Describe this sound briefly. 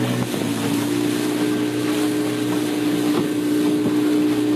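Motorboat engine running steadily at speed.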